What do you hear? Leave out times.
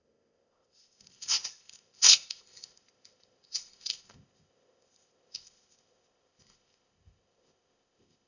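Small precision screwdriver undoing the screws of a Samsung Galaxy S3's back frame, with handling noise.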